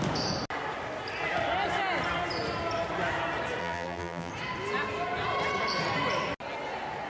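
Basketball game in a gym: the ball bouncing on the hardwood and sneakers squeaking, with spectators' voices echoing through the hall. The sound cuts out for an instant twice.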